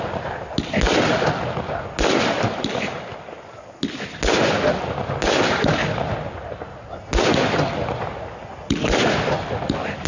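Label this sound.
fireworks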